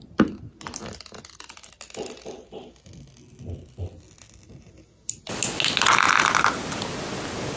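Light clicks and crinkles of clear plastic protective film being peeled off and handled on an iPhone 11. About five and a half seconds in, background hiss rises and a louder burst of rustling lasts about a second.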